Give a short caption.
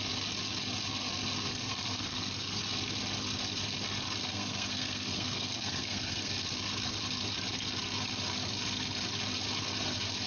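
Aquarium filter running: a steady rush and trickle of moving water with a low, even hum underneath.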